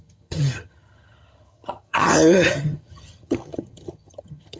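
A person coughing and clearing his throat: short hacking throat sounds, then one loud, rasping cough about two seconds in, and a few small clicks near the end. His mouth and throat are burning from a super-hot pepper chip.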